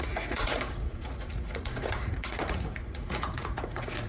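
Clear plastic toy packaging crinkling and rustling in short, irregular crackles and clicks as hands pull and pick at the tape holding it shut.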